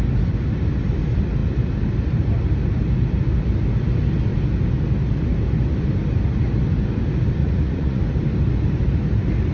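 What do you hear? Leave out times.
Steady cabin noise of a McDonnell Douglas MD-90 climbing out after takeoff, heard from inside the cabin: the low drone of its rear-mounted IAE V2500 turbofans mixed with the rush of airflow past the fuselage.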